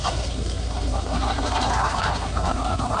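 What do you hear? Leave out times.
Flock of greylag geese calling close by: a dense run of short, repeated honking and cackling notes.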